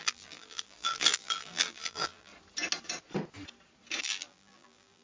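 Metal hand tools clinking and scraping on brass pipe fittings as a pipe wrench and a cross-shaped sanitary wrench loosen old threaded unions: a quick, uneven run of sharp clicks and knocks that stops about four and a half seconds in.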